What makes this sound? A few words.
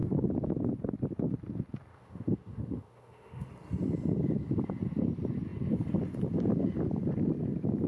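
wind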